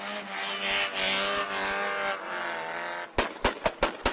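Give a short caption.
Car engine revving as it drives past, among loud sharp bangs.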